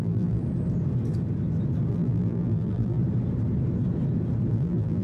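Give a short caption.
Steady cabin drone of a Boeing 737-800 in flight, heard from a window seat beside the wing: its CFM56-7B turbofan engines and the rushing airflow.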